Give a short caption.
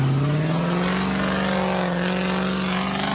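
Land Rover Discovery 2 engine revving up and holding at high revs while its 37-inch Maxxis tyres spin in deep red clay mud, spraying mud against the body: the truck is stuck and not moving forward.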